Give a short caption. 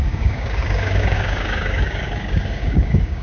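Car driving slowly, heard from inside.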